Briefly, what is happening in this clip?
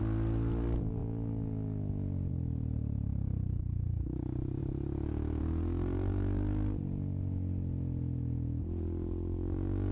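Husqvarna 630 supermoto's single-cylinder four-stroke engine, loud through an FF By Fresco slip-on exhaust with the dB killer removed, under way on the road. The revs climb and drop back over and over as the rider opens and closes the throttle.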